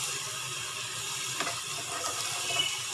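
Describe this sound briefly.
Spoon stirring sugar into simmering milk-and-rice carrot kheer in a metal pot, over a steady watery hiss, with a few clinks of the spoon against the pan.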